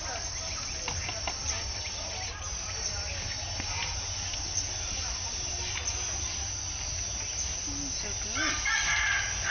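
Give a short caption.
Steady high-pitched drone of insects in the countryside.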